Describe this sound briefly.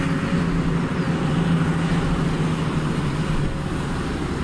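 Diesel engines of heavy earthmoving machines at work, a New Holland E215B crawler excavator and Terex TA30 articulated dump trucks: a steady engine drone whose pitch and loudness shift as the machines work, with a few scattered knocks.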